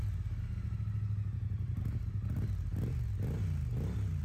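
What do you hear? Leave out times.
Triumph Bonneville T100's 900 cc parallel-twin engine running through an Arrow Pro Racing slip-on exhaust with a warm note.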